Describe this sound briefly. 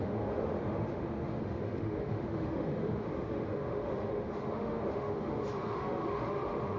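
Regional diesel railcar running at speed, heard from inside the carriage: steady rolling and engine noise with a humming tone.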